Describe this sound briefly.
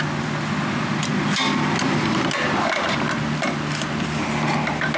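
Scattered clicks, taps and clinks of hand tools and small metal engine parts being handled, irregular and uneven in spacing, over a steady background hum.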